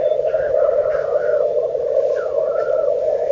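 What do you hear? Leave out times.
A chorus of male black grouse rookooing at a lek: a steady, bubbling cooing from many birds at once. Now and then a hoarse hiss rises over it, the males' sneezing display call.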